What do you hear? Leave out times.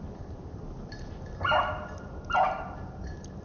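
A beagle baying as it runs a rabbit's trail.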